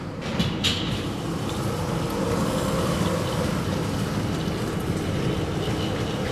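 Steady outdoor background noise with a faint low hum, and a couple of short clicks about half a second in.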